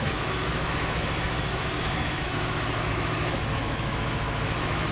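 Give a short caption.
Ursus tractor's diesel engine running steadily while pulling a field cultivator, heard from inside the cab, with a deep hum and light rattling.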